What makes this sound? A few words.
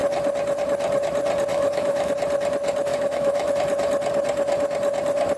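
sewing machine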